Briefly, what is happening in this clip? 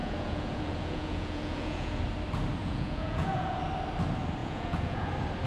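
A loud, steady machine-like rumble.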